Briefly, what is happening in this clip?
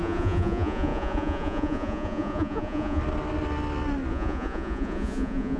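Kawasaki Ninja 400's parallel-twin engine pulling hard through the gears.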